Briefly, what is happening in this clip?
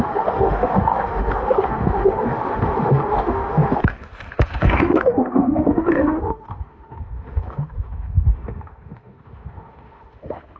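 Water sloshing and gurgling close to the microphone, with irregular low buffeting thumps.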